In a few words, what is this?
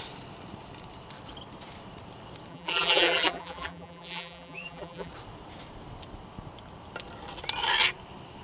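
scraping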